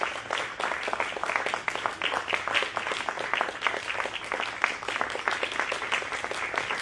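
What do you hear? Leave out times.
Audience applauding.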